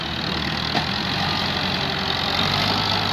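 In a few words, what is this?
tractor engine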